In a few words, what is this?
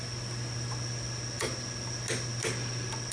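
control knob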